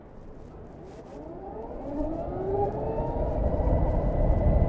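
Harley-Davidson LiveWire electric motorcycle accelerating away: its motor whine rises in pitch over the first three seconds or so, then holds steady, while wind and road rumble build as speed picks up.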